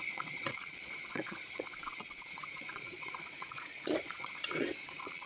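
Night insects trilling steadily and high-pitched, with a pulsing chirp above, under scattered light knocks and clatter; the loudest knock comes a little past three and a half seconds in.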